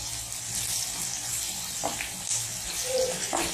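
Chopped onions and ginger-garlic paste sizzling in hot oil in a kadai, stirred with a wooden spatula that clicks against the pan a few times.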